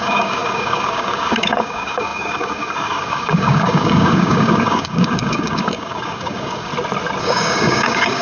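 A scuba diver breathing through a regulator, heard underwater: a burst of exhaled bubbles burbling about three and a half seconds in, then the hiss of an inhalation near the end. Scattered sharp clicks and a quick run of high ticks midway.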